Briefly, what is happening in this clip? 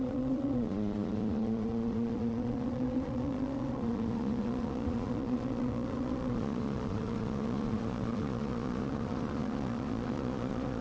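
Turbocharged car engine at full acceleration from a roll.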